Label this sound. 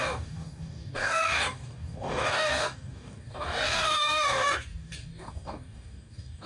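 hen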